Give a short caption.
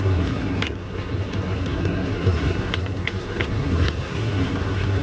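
Rosemary and vine cherry tomatoes frying in hot oil in a small square pan.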